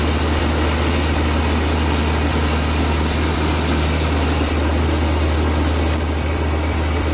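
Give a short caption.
Baker bandsaw mill running steadily: a constant low motor hum under an even hiss as the band blade saws a Douglas fir log into boards.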